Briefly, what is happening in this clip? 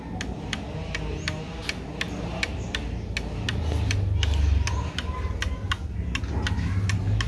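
Antique German owl-shaped pendulum wall clock ticking steadily.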